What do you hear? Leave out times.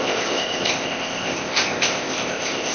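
New York subway car on the N line running at speed, heard from inside the car: a steady rumble of wheels on rail with a few sharp clicks over rail joints, and a thin high whine through most of it.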